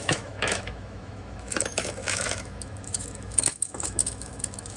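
Costume jewelry being handled: beads and small metal pieces clicking, clinking and jangling, with several sharp clinks and a short rattle about two seconds in.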